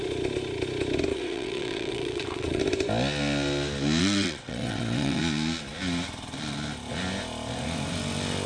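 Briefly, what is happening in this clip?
Off-road motorcycle engine being ridden hard, its revs climbing and dropping repeatedly as the throttle is opened and shut.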